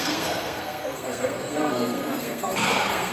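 Indistinct voices of people talking in a large room, with a brief louder noise about three seconds in.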